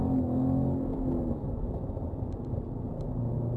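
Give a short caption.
Toyota GT86's FA20 flat-four engine heard from inside the cabin.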